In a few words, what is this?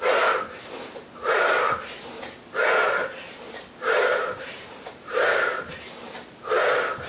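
breathing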